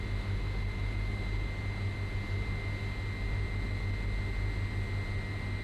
wolfsburg, willy brandt platz, tiefgarage, lüftung
aussenlüftung einer tiefgarage
soundmap:
social ambiences, topographic field recordings